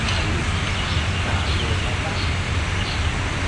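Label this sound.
bird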